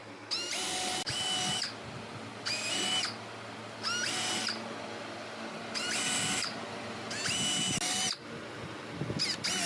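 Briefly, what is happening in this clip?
Power drill boring holes into a pine board in short bursts, about fifteen of them.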